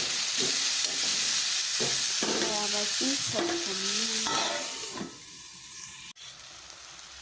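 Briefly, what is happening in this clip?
Bitter gourd, potato and tomato sizzling in hot oil in a steel kadai, stirred with a steel spoon that scrapes and knocks against the pan.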